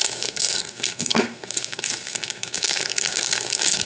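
A collectible figure's wrapper being torn open by hand: dense crinkling and tearing, with one sharper crack about a third of the way in, stopping abruptly at the end.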